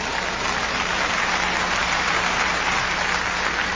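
Audience applauding, the clapping swelling slightly and holding steady.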